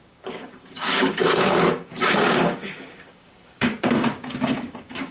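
Excess wood filler being scraped off around a screw hole inside a kitchen cupboard: two long scraping strokes, about half a second in and again about two seconds in, then a sharp click about three and a half seconds in and a few lighter knocks.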